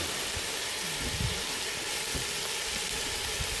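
Steady sizzling hiss of a pot of soup cooking over a wood-and-charcoal fire in an open brazier, with a few faint clicks and knocks.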